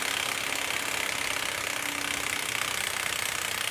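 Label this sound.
impact wrench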